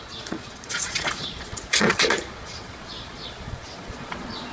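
A dog sniffing at close range in a quick run of loud sniffs about two seconds in, with a few softer ones a second earlier. Short high chirps repeat in the background.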